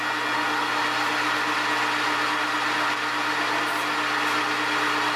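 Kingston HJ-1700 geared-head metal lathe switched on with its spindle lever, running with the 3-jaw chuck spinning at probably about 650 RPM. It gives a steady motor and gearbox hum with a steady tone.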